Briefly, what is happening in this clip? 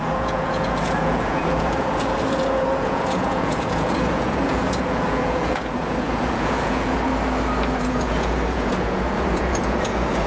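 A vehicle engine running.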